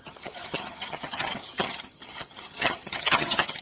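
Hands rummaging through a box of small items in clear plastic bags: crinkling plastic with irregular clicks and knocks, a few sharper knocks in the second half.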